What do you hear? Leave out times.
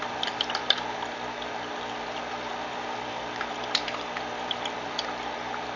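Aquarium filter running, its water trickling and pouring steadily into the goldfish tank.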